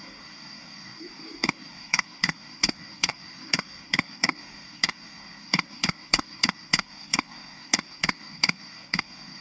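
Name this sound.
mouse click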